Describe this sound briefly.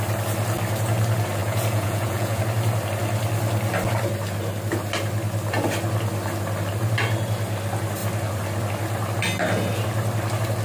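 Bottle gourd and prawn curry simmering in an aluminium pot, bubbling softly over a steady low hum. A few short sharp knocks against the pot stand out.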